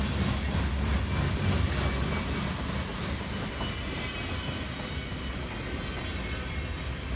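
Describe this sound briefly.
CSX freight train cars, boxcars and tall open-top hoppers, rolling past close by: a steady, loud wheel-and-rail rumble with clattering over the rail joints.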